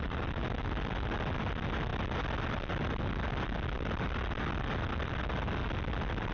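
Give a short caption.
Loud, steady wind rushing over a keychain camera's microphone on a moving sport bike, near the point of distortion, with the 2008 Honda CBR1000RR's inline-four engine running underneath it.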